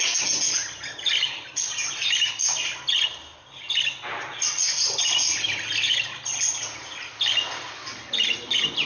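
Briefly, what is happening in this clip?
Female budgerigar chattering and chirping without a break.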